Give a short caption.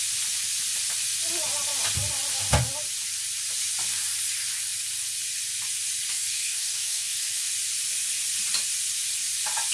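Butter and cajun sauce sizzling steadily in a wok.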